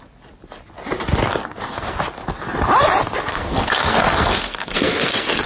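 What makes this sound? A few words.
plastic bag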